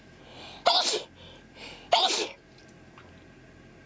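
A woman sneezing twice, about a second and a half apart, each sneeze preceded by a short breath in.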